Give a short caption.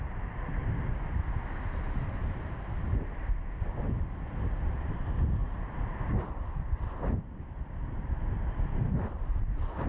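Loud wind noise buffeting a chest-mounted camera's microphone as a mountain bike runs fast down a paved road, mixed with tyre rumble.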